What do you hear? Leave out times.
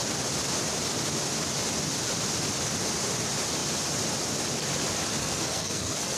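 Fast mountain river rushing through whitewater rapids over rocks: a steady, unbroken hissing rush of churning water.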